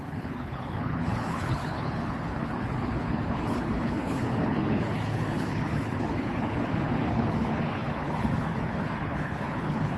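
Steady low outdoor drone with a faint hum that grows stronger near the end.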